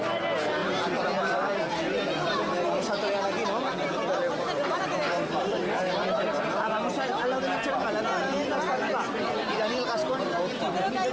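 Crowd of spectators chattering: many voices talking over one another at a steady, fairly loud level.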